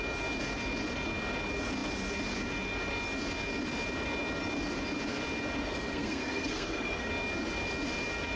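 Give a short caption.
Autorack freight cars rolling past at a grade crossing: a steady rumble of steel wheels on rail with scattered clacks. A steady high ringing tone sits over it throughout.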